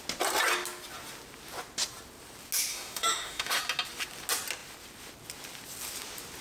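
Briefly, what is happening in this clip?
Irregular sharp clicks, snaps and light metallic clatter as cable ties are cut and the wiring on a golf buggy's steel frame is handled and pulled free.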